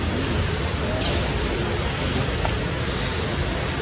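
Steady outdoor background noise: an even hiss with a low hum beneath it, and a few faint, brief chirps.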